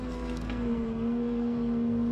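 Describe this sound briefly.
Liebherr A913 Compact excavator's diesel engine and hydraulics running with a steady droning hum that wavers slightly in pitch as the Steelwrist grading beam is worked.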